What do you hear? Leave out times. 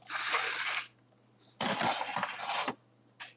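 Scattered clicks and taps with a few short rustling scrapes, as of a computer keyboard and mouse being handled while checking a message.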